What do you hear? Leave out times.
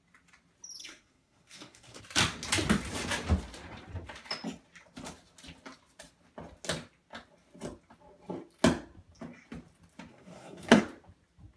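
Capuchin monkeys handling a toy tool bench: irregular knocks, clicks and rattles.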